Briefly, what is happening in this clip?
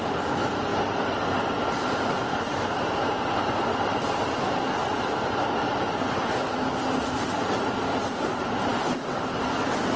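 Automatic motor-oil filling and capping line running: a loud, steady machine din from the conveyors and capping heads, with a faint steady whine and scattered light clicks.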